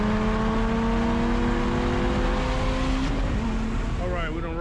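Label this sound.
car engine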